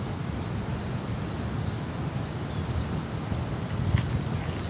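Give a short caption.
Rural outdoor ambience.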